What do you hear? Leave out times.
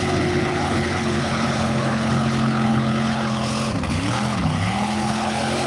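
Lifted Toyota Tacoma mud truck's engine held at high revs while its oversized tires spin and throw dirt.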